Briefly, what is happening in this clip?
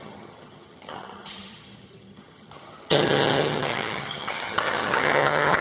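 Table tennis rally.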